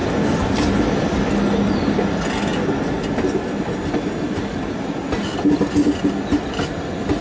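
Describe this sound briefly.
Indian Railways passenger train running, heard from aboard a coach: a steady rumble with irregular clacks of the wheels over the rail joints.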